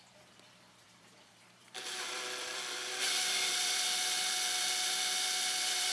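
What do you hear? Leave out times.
Cordless drill spinning a bit into the breather hole of a metal RC fuel-tank cap, enlarging the hole for a set screw.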